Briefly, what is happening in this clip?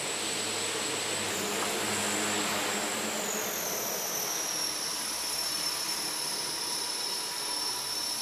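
Radio-controlled model helicopter's motor and rotor whining steadily in flight.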